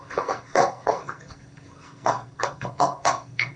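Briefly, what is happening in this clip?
Hands handling hair-dye supplies.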